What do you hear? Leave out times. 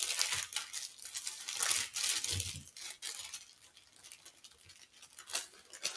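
Paper wrapper of a sterile glove packet rustling and crinkling as it is peeled open and unfolded by hand.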